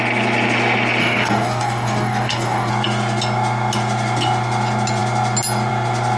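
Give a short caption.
South Bend lathe running under power with a steady hum while a carbide threading insert cuts a 12-threads-per-inch thread in steel, a rough scraping cutting noise over the hum.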